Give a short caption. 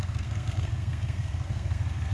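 Carburetted Ford 302 Windsor V8 running steadily on open-ended exhaust headers, with no mufflers.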